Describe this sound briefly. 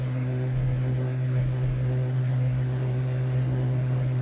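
Engine and propeller of a single-engine light high-wing plane droning loudly inside the cabin: a steady deep hum with overtones, at full power through the takeoff roll and climb.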